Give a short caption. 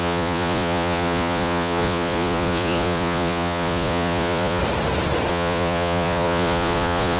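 Small waterfalls of a rocky stream rushing steadily into a pool.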